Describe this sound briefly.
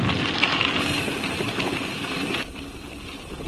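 Riding noise from a bicycle on the move.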